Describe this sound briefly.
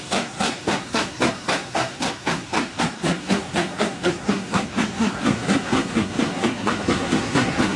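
BR Standard Class 7 'Britannia' Pacific steam locomotive 70013 pulling away with its two-cylinder exhaust beating in an even chuff over a steady hiss of steam.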